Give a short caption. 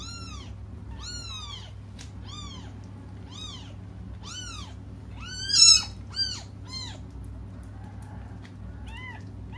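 Newborn kittens mewing.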